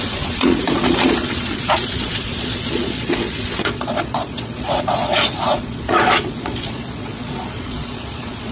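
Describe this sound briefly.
Vegetables sizzling in a frying pan, with a spatula knocking against the pan a few times.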